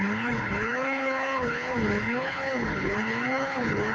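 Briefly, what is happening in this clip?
Snowmobile engine revving hard in deep powder.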